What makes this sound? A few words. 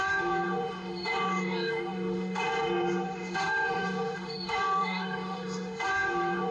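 church bell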